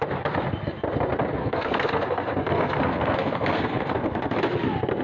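Firecrackers packed into a burning Ravana effigy going off in a dense, rapid crackle of bangs as the fire spreads through it.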